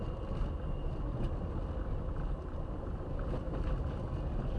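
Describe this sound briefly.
A car driving slowly over a rough, potholed road, heard from inside the cabin: a steady low rumble of engine and tyres with scattered knocks and rattles as the suspension and body take the bumps. A faint steady high whine runs underneath.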